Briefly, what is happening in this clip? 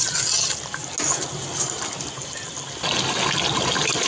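Mutton curry frying in ghee in an aluminium pressure-cooker pot, sizzling and bubbling while a steel ladle stirs it, scraping and knocking against the pot now and then.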